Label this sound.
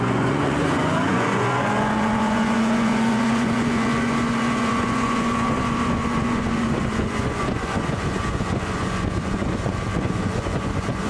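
outboard motor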